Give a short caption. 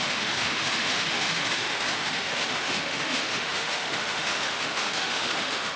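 TT-scale model freight train of open wagons rolling along the track, its wheels making a steady rushing rattle with fine clicking over the rails.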